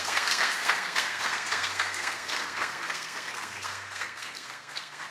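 Audience applauding, the clapping gradually dying away.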